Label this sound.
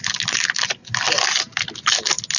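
card pack wrapper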